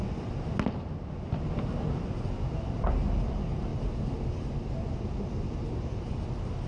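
Aerial firework shells bursting in the distance: a quick double bang about half a second in and a deeper single bang about three seconds in, over a steady low background rumble.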